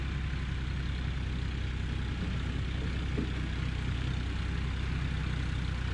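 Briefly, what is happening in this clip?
Farmtrac 60 diesel tractor engine running steadily under load as the tractor works dirt with its blade, getting louder as it comes closer.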